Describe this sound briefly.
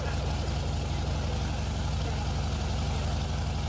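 Harley-Davidson V-twin motorcycle engine idling steadily throughout, with voices calling out over it now and then.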